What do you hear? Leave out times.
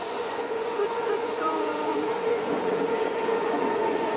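Singapore MRT metro train arriving at the platform: a steady electric whine over rolling rail noise, growing steadily louder as the train pulls in.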